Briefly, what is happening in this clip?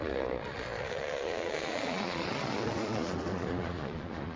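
Eurofighter Typhoon's twin jet engines running in afterburner as the fighter pulls up into a vertical climb.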